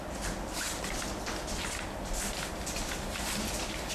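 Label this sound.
cloth bag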